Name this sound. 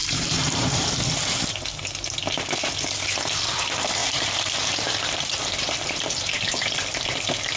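frying food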